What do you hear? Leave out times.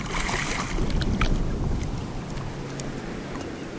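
Hooked redfish splashing at the surface of shallow water, over steady wind noise on the microphone.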